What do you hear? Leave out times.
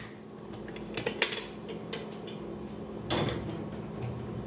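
Metal clinks and knocks of an aluminium stovetop moka pot being handled and set down on a gas stove.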